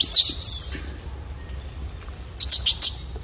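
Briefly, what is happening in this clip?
Steady high insect drone with faint scattered chirps.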